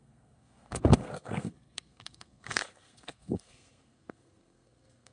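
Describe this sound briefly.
Handling noise from the phone being picked up and moved.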